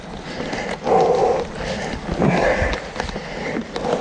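Mountain biker breathing hard while climbing, with two loud heavy breaths about a second and a half apart and fainter breaths between. Short clicks and rattles of the bike going over roots sound through it.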